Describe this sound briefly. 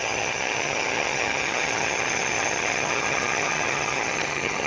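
Steady outdoor rushing noise from a rail webcam's microphone.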